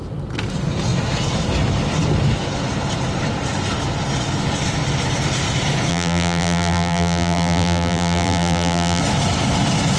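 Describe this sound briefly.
A car driving on a road, heard from inside the cabin: steady engine and tyre noise.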